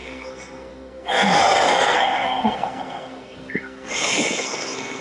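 A woman breathing deeply and audibly while holding a yoga side stretch: two long, loud breaths, the first about half a second in and the second near the end, picked up close on a clip-on microphone.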